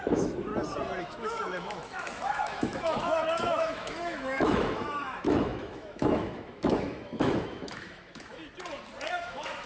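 Heavy thuds on a wrestling ring's canvas, a run of about five roughly two-thirds of a second apart in the middle, among the voices and shouts of a small crowd.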